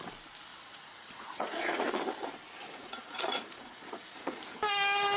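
A few light clinks of crockery over a faint sizzle from a hot pan, then near the end a cat meows once, a steady meow lasting about a second and louder than anything before it.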